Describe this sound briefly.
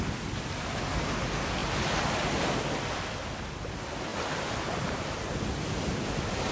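Small waves washing onto a sandy beach.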